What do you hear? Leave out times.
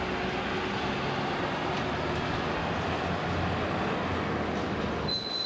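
Ford Super Duty ambulance pulling out and driving off, its engine and tyres making a steady rumble.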